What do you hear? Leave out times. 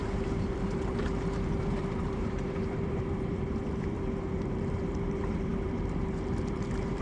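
Steady drone of a ship's engine, one constant hum at a fixed pitch, over wind and water noise, with a few faint clicks.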